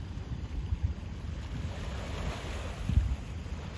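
Wind buffeting the microphone in gusts over the wash of sea water, with a louder rush of water about two seconds in.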